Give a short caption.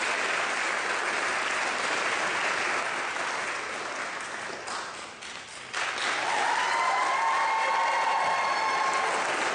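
Audience applauding steadily, with a few voices calling out over the clapping.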